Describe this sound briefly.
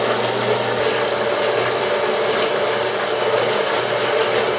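Horizontal metal-cutting bandsaw running steadily as its blade cuts through the sprue of a bronze casting.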